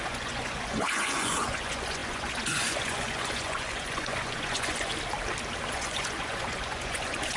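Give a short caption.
A small woodland stream trickling steadily.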